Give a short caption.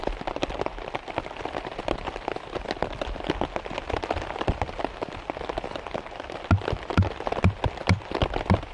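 Heavy rain falling on a tarp overhead: a steady hiss of rain with many sharp, irregular hits from single large drops.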